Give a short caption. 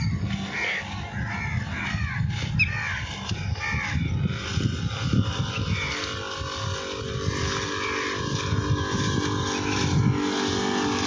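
Birds calling in short repeated chirps over gusty wind on the microphone.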